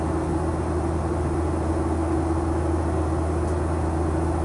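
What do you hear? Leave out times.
Cabin noise of a Boeing 737-800 in flight, heard from a window seat over the wing: its CFM56-7B24 turbofan engines and the airflow make a loud, steady low drone with a hum above it.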